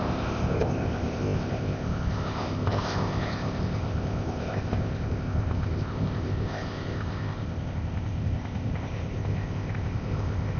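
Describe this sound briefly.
Wind buffeting the microphone over the steady wash of harbor floodwater, with small waves lapping over and around a seawall at an extreme high tide.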